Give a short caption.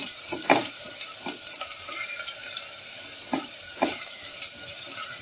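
Shallots sautéing in hot oil in a metal pan: a steady sizzle under frequent scrapes and taps of a spatula stirring against the pan.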